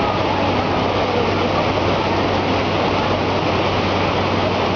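Loud, steady rush of Maria Cristina Falls, a tall waterfall, crashing into its plunge pool.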